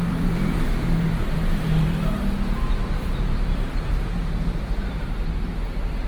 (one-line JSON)
{"title": "Ln., Sec., Zhongxiao E. Rd. - Walking on the road", "date": "2015-06-18 18:00:00", "description": "Hot weather, Starting from the alley toward the main road, Traffic noise", "latitude": "25.04", "longitude": "121.54", "altitude": "17", "timezone": "Asia/Taipei"}